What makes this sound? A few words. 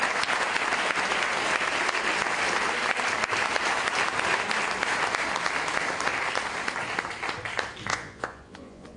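applause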